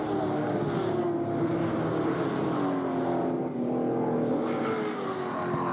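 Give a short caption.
Several racing touring cars passing at close range: overlapping engines running hard, their notes falling in pitch again and again as each car goes by.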